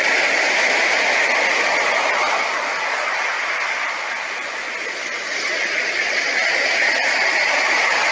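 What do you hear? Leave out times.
Rushing, churning water.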